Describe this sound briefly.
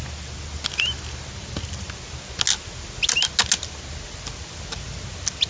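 Newly hatched quail chicks peeping faintly, short high chirps coming in scattered runs. A few sharp clicks.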